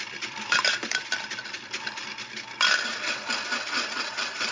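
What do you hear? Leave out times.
Washmatic toy washing machine running: its small electric motor hums as the drum turns, with a dense clatter of clicks as a cookie tumbles inside.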